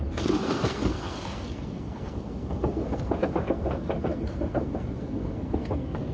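Wind on the microphone and sea noise aboard a small open fishing boat, with a few knocks near the start and a quick, irregular run of knocks and clatter in the middle.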